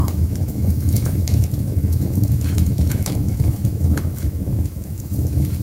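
Hands tearing apart a charcoal-roasted whole chicken: scattered small clicks and crackles over a steady low rumble.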